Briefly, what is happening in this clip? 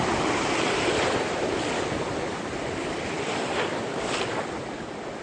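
Ocean surf washing in as foaming waves.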